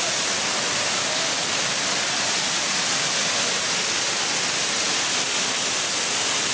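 Waterfall rushing at close range: a loud, steady, unbroken hiss of falling water.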